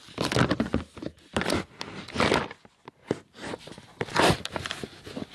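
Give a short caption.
Handling noise of the camera being moved and set in place: irregular knocks, bumps and short rustling scrapes as it rubs against clothing and knocks on the table.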